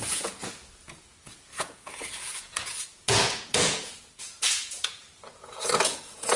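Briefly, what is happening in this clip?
Hard plastic car parts rubbing, scraping and knocking as they are handled, the moulded plastic engine cover being lowered over the engine and pressed onto its mounts.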